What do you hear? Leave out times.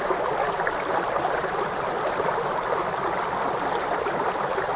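River water flowing over rocks: a steady, even rushing.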